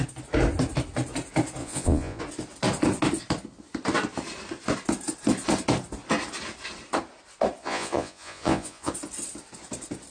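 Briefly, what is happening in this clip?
Hands slapping and patting a round of flatbread dough, flipping it between the palms and pressing it flat on a cloth-covered cushion: a quick, irregular run of soft slaps.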